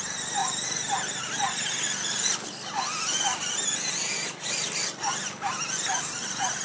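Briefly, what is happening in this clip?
Axial SCX10 RC crawler's electric motor and gears whining as it drives through mud. The high whine wavers in pitch with the throttle and cuts out briefly several times.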